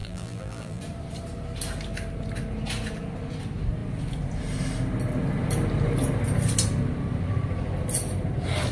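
Eating watered rice by hand from a steel bowl: fingers squishing the rice in the water, with scattered small clicks and clinks. Under it runs a low rumble that grows louder about halfway through.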